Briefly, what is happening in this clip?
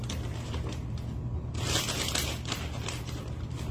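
Plastic food packaging being handled and opened, crinkling and rustling in several bursts over a steady low hum.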